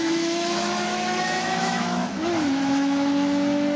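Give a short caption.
BMW M1 race cars' unmuffled 3.5-litre straight-six engines screaming at full throttle: the engine note climbs steadily.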